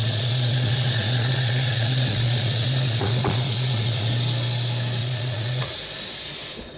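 Kitchen tap running water into a sink, a steady hiss with a low hum beneath it and a couple of small clinks near the middle. The hum drops out, then the water stops near the end.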